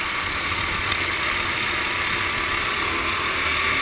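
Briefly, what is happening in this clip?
Racing kart engines running hard in a close pack, the nearest kart's engine note rising and falling as it is driven through the corners, picked up by a helmet-mounted camera.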